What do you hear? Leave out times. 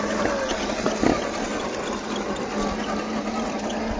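Axial SCX10 II RC crawler's 550 21-turn brushed electric motor and gear train whining.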